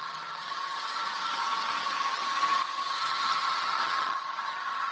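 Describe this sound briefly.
HO-scale Santa Fe Super Chief model train running on the layout track.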